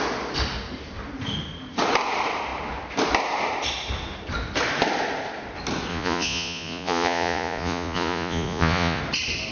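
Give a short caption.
A squash rally in a large hall: a fast, irregular run of sharp hits as the ball is struck by racquets and strikes the court walls, with brief high shoe squeaks on the wooden floor.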